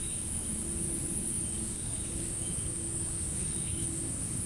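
Insects droning steadily at a high pitch, with short falling chirps repeating about once a second, over a low rumble of wind on the microphone.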